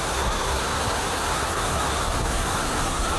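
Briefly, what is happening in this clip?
Water pouring over Stroudwater Falls and running through the rocky river below: a steady rushing. A few low rumbles rise under it.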